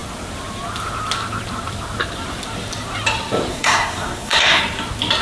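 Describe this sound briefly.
Enamel cookware and kitchen utensils being handled and set onto wooden shelves and hooks: scattered knocks and clinks.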